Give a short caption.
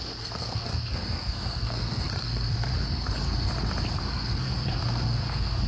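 Insects chirring in one steady high tone, over a low rumble.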